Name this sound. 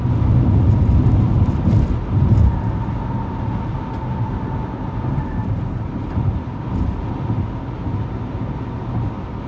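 car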